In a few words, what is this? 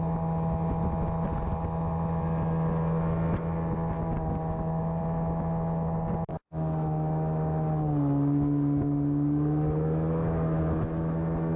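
outboard motor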